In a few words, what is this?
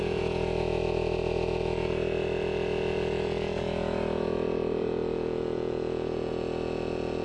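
air pump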